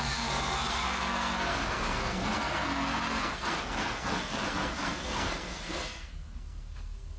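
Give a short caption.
Ford 6.7L Power Stroke V8 turbodiesel running hard and loud with a steady low drone.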